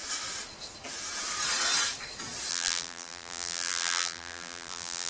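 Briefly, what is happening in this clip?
Paintbrush stroking water-based polyurethane onto cedar boards.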